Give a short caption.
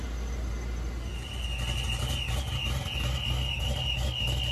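Black SN95 Ford Mustang GT's V8 idling loudly through its exhaust.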